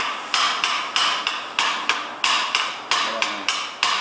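Sharp metal-on-metal hammer knocks at a steady pace of about two a second, each with a short high ring, struck on the drive shaft and cam assembly of a single punch tablet press during disassembly.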